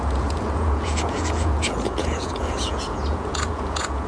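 Nikon Z9 firing bursts of shots: a scattered run of short sharp shutter clicks, bunched in little groups, over a low steady hum.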